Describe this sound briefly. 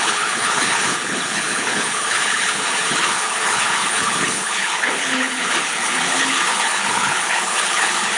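Rebuilt Bulleid Merchant Navy class 4-6-2 steam locomotive No. 35006 passing along a station platform: a steady running noise of wheels on rails and steam, with scattered faint knocks.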